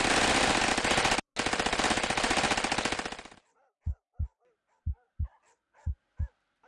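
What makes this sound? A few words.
gunfire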